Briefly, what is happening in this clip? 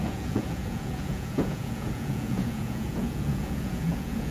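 Steam-hauled train running through a tunnel, heard from an open carriage window: a steady rumble with a few sharp clicks of wheels over rail joints.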